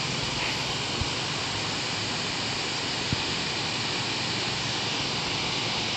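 A steady, even rushing noise with a few sharp clicks, the loudest near the end.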